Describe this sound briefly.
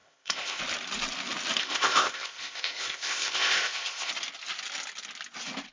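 Clear plastic packaging bags crinkling and rustling steadily as they are handled.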